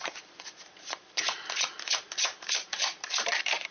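A tarot deck being shuffled by hand: a run of quick card flicks and slaps, sparse at first and then fast and steady from about one and a half seconds in.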